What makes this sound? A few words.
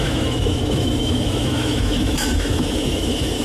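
toy cars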